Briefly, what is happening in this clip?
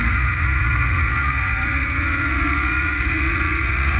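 Racing car engine heard from an onboard camera while lapping a circuit: the revs climb repeatedly and drop away, with steady wind rush over the car throughout.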